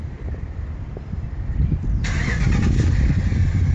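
A vehicle passing nearby, its low rumble swelling and a hiss of road noise rising over the second half.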